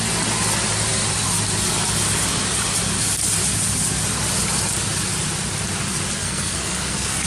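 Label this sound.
vehicle engine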